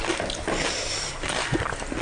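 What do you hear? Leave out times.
Pani puri, the crisp hollow fried shells, being bitten and chewed close to the microphone: scattered short crunches and mouth noises.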